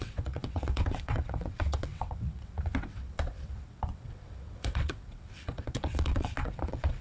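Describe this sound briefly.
Typing on a computer keyboard: quick, uneven runs of keystrokes with short pauses between them.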